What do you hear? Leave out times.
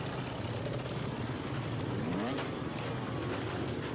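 Dirt bike engines revving and blipping over and over, pitch rising and falling, across several short clips.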